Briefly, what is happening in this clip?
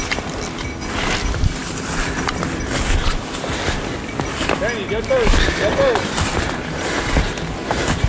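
Footsteps and rustling of dry brush and saplings as a person pushes through a dense thicket, with scattered snaps and knocks.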